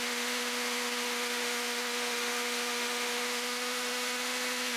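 Liquid rocket engine firing steadily on a test stand: a loud, even rush of exhaust with a steady low tone and its overtone running through it.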